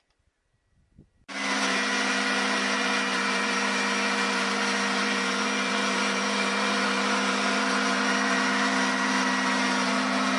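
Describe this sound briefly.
Electric household grain crusher running steadily, a hum with a hiss over it, as grain is poured into its hopper.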